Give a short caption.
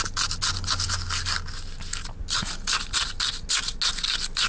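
A plastic spoon stirring and scraping shaved ice in a paper cup, a close crunching and scraping of ice.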